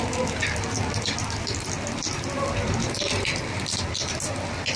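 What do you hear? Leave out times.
Light rain falling on a wet concrete rooftop, faint.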